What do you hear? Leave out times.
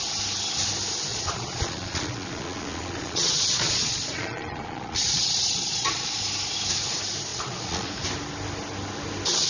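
Automatic paper plate forming machine running.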